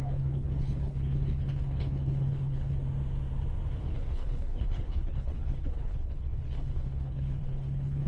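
A coach's engine and road noise heard from inside the passenger cabin while driving: a steady low rumble with an engine hum that fades about three and a half seconds in and returns about six seconds in.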